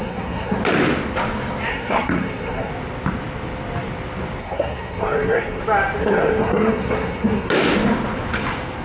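Two sharp cracks of a bat hitting a pitched ball during batting practice, about seven seconds apart, the first about half a second in and the second near the end, each with a short ringing tail.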